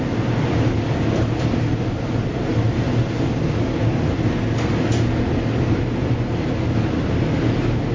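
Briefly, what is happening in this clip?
1977 KONE inclined elevator car travelling down its sloped shaft: a steady hum and rumble.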